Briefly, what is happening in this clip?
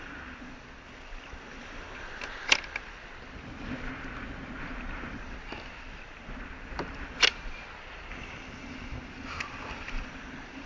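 Choppy waves slapping and sloshing against the plastic hull of a Hobie Revo 13 kayak in rough shallow water, with wind on the microphone.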